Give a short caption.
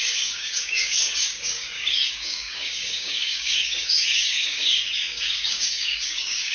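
Many budgerigars chattering together: a dense, continuous twittering of short high chirps and squawks.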